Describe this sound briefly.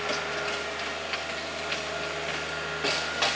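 Compact tractor's engine running steadily while its rear-mounted rotary tiller churns up the soil.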